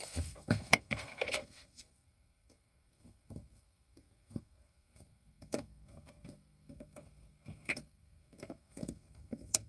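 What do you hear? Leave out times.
Scalpel blade scraping and slicing along the old glued spine of a vintage paperback, teasing off its partly detached cover, with paper rustling and scattered small clicks and taps as the book and tools are handled.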